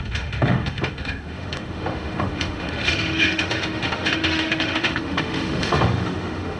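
Hitachi EX200LC hydraulic excavator's diesel engine running, with repeated metallic clanks and knocks as the machine works. The sound fades away just before the end.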